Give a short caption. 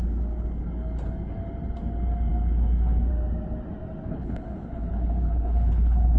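Hankyu 9300-series electric train heard from inside the car as it pulls away.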